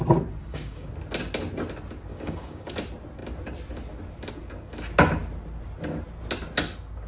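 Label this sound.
casting tools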